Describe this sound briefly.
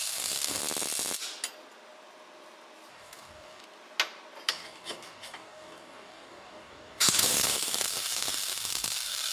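Arc welder tacking a steel plate to a roll-cage tube: two bursts of welding arc.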